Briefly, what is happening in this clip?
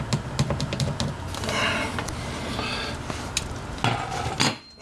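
Scattered light clicks, taps and scraping from a metal fire-extinguisher mounting bracket being handled against a wall while its screw holes are marked in pencil.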